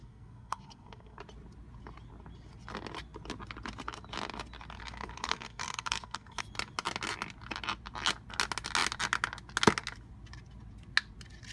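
Thin clear plastic half-shells of an 80 mm bath bomb sphere mold being handled, scraping, crackling and clicking against each other and against the fingers. The handling is busiest in the middle, with a sharp click about nine seconds in and another a second later.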